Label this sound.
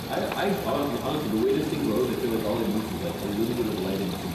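speech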